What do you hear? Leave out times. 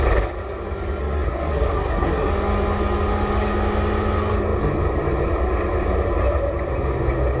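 BMW Compact Cup race car's engine heard from inside the cabin at racing speed, its pitch climbing as it revs up through the gears.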